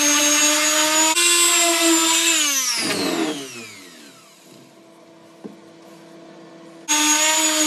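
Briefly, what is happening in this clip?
Corded electric orbital sander running on a pine box.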